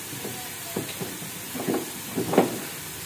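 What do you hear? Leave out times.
Spiced onion-and-oil masala sizzling steadily in a pan on the stove.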